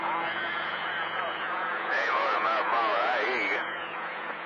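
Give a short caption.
CB radio receiving long-distance skip on channel 28: steady static hiss with faint, unintelligible voices buried in it and steady tones from other stations' carriers that come and go, its loudness shifting as the signals fade in and out.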